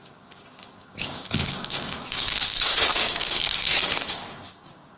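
Plastic wrapper of a Parkhurst Champions hockey card pack crinkling as it is handled and opened. It starts about a second in and lasts roughly three and a half seconds.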